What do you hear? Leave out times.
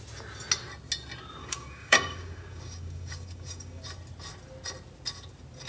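Light metallic clicks, taps and rattles of a steel hydraulic pedal return bracket and its bolts being handled and fitted by hand, over a steady low hum.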